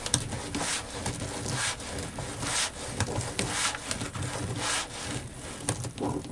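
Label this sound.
deco mesh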